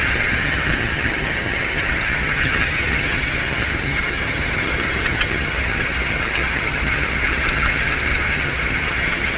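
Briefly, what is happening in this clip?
Shallow rocky mountain stream babbling steadily over stones, with a few brief low bumps.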